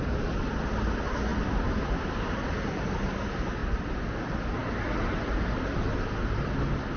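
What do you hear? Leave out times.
Traffic on a busy city avenue: a steady wash of cars and buses passing.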